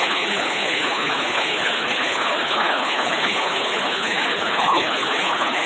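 Fast-flowing creek water rushing over rocks in whitewater rapids, a steady, even rush.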